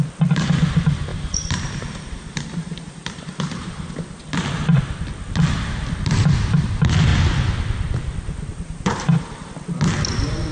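Basketball bouncing on a hardwood court, an uneven series of sharp bounces with echo after them in a large empty arena.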